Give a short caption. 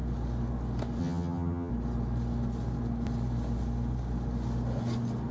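Steady electrical hum of an N700 series Shinkansen standing at the platform, its onboard equipment running, heard from inside the car. It is several low held tones over a noisy background.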